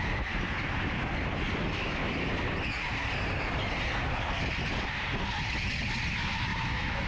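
Go-kart at speed, heard from on board: its motor running steadily with tyre noise as it corners on the track.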